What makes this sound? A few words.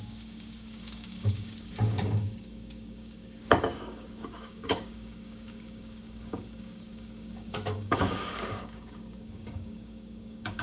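frying pan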